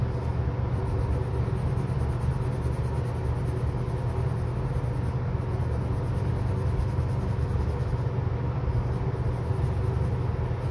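Deli Arte Nuevo watercolour pencil shading back and forth on paper, a steady scratchy rubbing over a low hum.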